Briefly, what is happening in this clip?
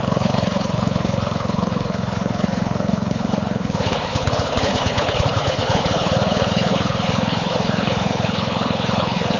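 Murray 12 hp riding lawn mower engine running steadily as the tractor drives along.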